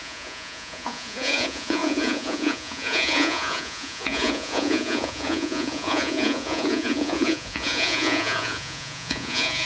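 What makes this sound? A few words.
stirring pot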